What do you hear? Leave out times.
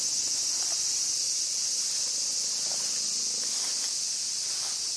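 Steady, high-pitched insect chorus.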